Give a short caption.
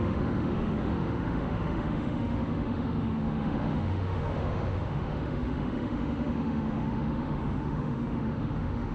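Scania heavy truck's diesel engine in the cab, running down as the truck slows to a stop.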